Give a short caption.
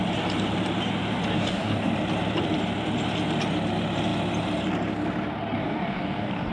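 John Deere 5204 tractor's diesel engine running steadily under load as it pulls a rotavator tilling the soil, with a dense mechanical clatter over the engine note.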